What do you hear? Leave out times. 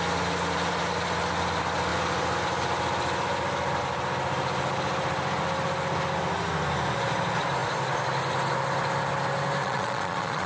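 KiHa 40 diesel railcar's engine heard from inside the car.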